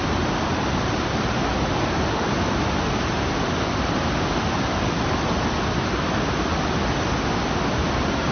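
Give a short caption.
FlowRider surf simulator's sheet of pumped water rushing over the ride surface, a loud, steady, unbroken rush of water.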